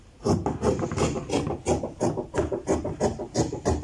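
Fabric scissors cutting through blue woven cloth on a wooden table: a quick run of rasping snips, about three or four a second, starting about half a second in.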